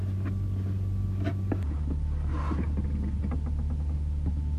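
Steady low hum with scattered light clicks and taps over it; the hum drops to a lower pitch a little over one and a half seconds in and returns to the higher pitch near the end.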